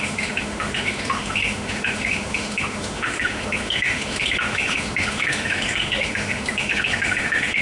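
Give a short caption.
Aquarium aeration: a stream of air bubbles bubbling and popping in the tank water, a dense, uneven patter of small splashes, over a steady low hum.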